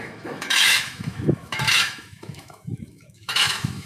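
Broom strokes through dry leaves on concrete: three short, scratchy swishes, about a second in, about two seconds in and near the end.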